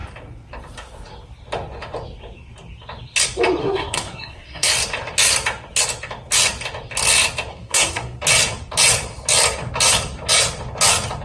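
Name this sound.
ratchet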